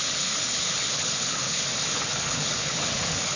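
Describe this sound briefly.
Airbus H145 (EC145 T2) helicopter's twin turboshaft engines and rotors running up on the ground.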